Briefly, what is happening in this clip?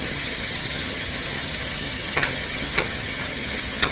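Thin slices of hanwoo beef sirloin sizzling steadily in a hot nonstick frying pan. Irregular sharp clicks and taps come throughout as chopsticks turn the meat against the pan.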